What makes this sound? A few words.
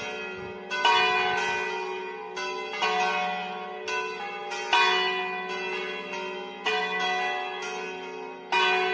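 church bell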